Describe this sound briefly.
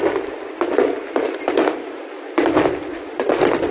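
Aerial fireworks bursting: sharp bangs and crackles in quick clusters, with short lulls between volleys.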